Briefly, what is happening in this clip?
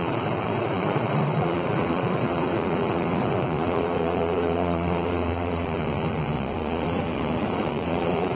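River rapids: brown whitewater spilling over low rock ledges, a steady, even rush of water.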